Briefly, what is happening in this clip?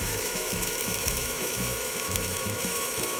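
Miller 120-volt flux-core wire-feed welder running a bead on steel.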